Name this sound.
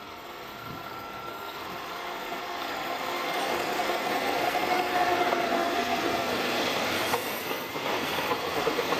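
freight train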